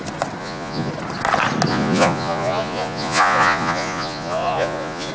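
Field hockey sticks striking balls on an artificial turf pitch: sharp cracks, two loud ones about two seconds apart with fainter knocks between, and players' shouts in the background.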